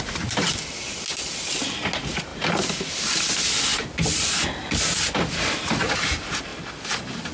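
Rustling and crinkling of a diamond-painting canvas and its printed cover sheet as hands press and sweep it flat. There are a few short taps and two longer swishes in the middle.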